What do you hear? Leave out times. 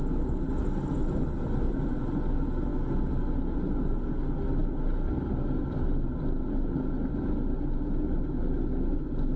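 Single-engine light aircraft's piston engine and propeller running steadily at low taxi power, heard from inside the cockpit.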